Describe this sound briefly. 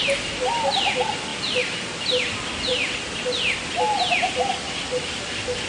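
Birds calling.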